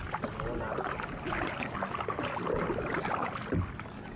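Small outrigger boat being paddled: water sloshing along the hull with the paddle strokes, and one sharp knock about three and a half seconds in, the loudest sound.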